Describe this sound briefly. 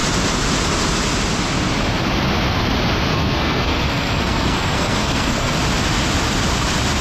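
Muddy water rushing down a rocky gorge and spilling over a small waterfall, a loud, steady, even rush.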